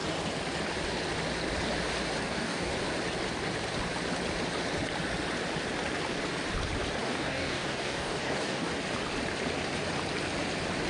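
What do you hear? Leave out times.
A small forest creek rushing steadily over rocks.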